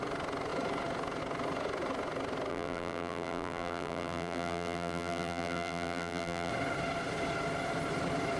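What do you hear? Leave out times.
An Aérospatiale AS332L Super Puma twin-turbine helicopter close by, its rotor beating steadily over the turbine noise, growing fainter as it climbs away.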